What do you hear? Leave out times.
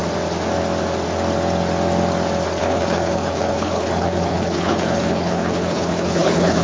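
A boat's motor running steadily, its engine hum shifting in pitch and loudness a few times.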